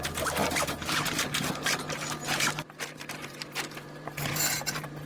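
Large tent-roof fabric rustling and scraping as it is handled and shifted over concrete, with irregular crackles.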